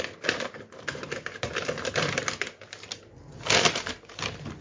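A plastic flour bag crinkling and rustling in quick little clicks as it is handled and shaken out over a mixing bowl, with a louder rustle just before four seconds in.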